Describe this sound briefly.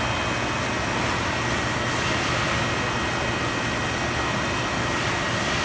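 Steady low hum and hiss of aquarium equipment such as a pump or filter.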